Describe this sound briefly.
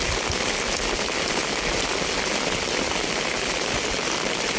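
Steady rain falling on a surface, a dense even hiss with many small separate drop hits ticking through it.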